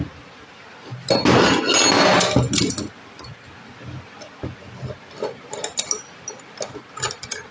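Metal clinking and handling noise of a valve spring compressor being set on a Hero Splendor Plus cylinder head, with a louder clattering rattle lasting about a second and a half near the start, then light scattered clicks.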